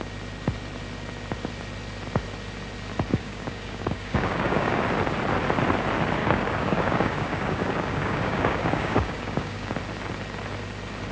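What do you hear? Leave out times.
Worn film soundtrack surface noise: a steady low hum with scattered sharp clicks and pops.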